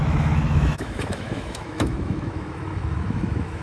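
A vehicle engine idling with a steady low hum that cuts off about a second in, followed by a quieter stretch of wind on the microphone with a few sharp clicks.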